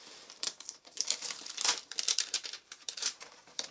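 Cardboard box and its paper wrapping being opened by hand, with a run of irregular crinkling and rustling crackles.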